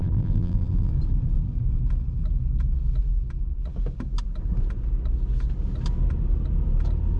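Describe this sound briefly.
Steady low rumble of a car's engine and tyre noise heard from inside the cabin while driving on a paved road.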